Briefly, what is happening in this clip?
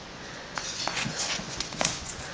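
Scattered faint taps and clicks of a caique parrot nudging a ping pong ball with its beak as it moves about on a fleece blanket.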